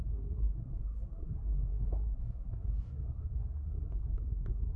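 Steady low room rumble, with a few light ticks near the end as writing on the board begins.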